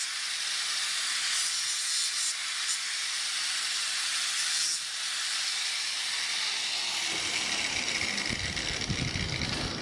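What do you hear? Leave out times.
Handheld electric angle grinder grinding flat steel held in a bench vise: a steady hissing grind that rises and eases as the disc is pressed on and lifted.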